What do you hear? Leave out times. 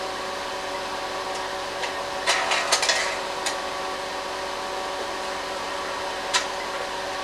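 Slide projector running with a steady fan and motor hum.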